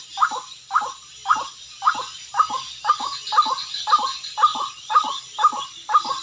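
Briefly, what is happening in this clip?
White-breasted waterhen call.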